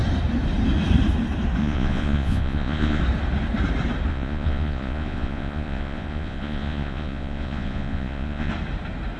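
Norfolk Southern freight train rolling along the rails: a steady low rumble from the cars that slowly fades.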